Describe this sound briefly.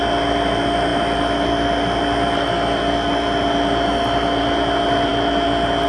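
Small electric nail-wrap heater running with a steady hum and hiss.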